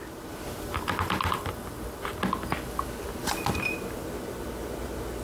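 A quick run of light clicks about a second in, then a few single clicks, over a low steady room hum.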